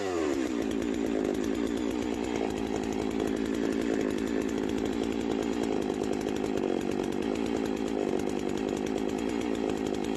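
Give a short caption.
Farmertec Holzfforma G660 two-stroke chainsaw idling after a cold start.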